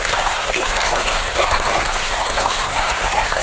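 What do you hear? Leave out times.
River water flowing and trickling, a steady, even rush.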